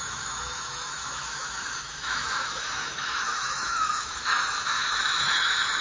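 Dental instruments hissing in the patient's mouth: the water spray of a dentist's handpiece with air and suction, a steady hiss that grows louder about two seconds in and again a couple of seconds later.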